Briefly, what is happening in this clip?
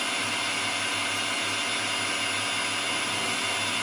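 Metal lathe running steadily at about 1,000 RPM, its motor on a variable-frequency drive turning through the gearbox with a steady whine.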